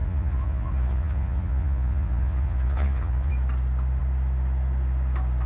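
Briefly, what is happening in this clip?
Bobcat S175 skid-steer loader's diesel engine running steadily under hydraulic load as its backhoe attachment digs in soil. Scattered knocks and scrapes of the bucket in dirt and stones.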